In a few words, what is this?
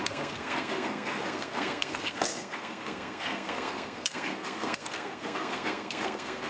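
spoon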